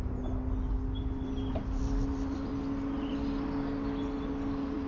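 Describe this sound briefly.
Car driving.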